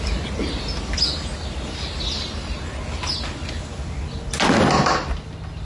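A door shutting with a loud thud about four and a half seconds in, over a steady low rumble and faint scattered chirps.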